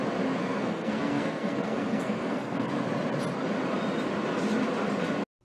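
Steady noise of a subway train running, heard from inside the passenger car. It cuts off suddenly about five and a half seconds in.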